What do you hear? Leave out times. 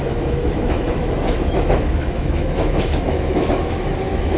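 Running sound from inside a JR East E231-500 series Yamanote Line train as it accelerates.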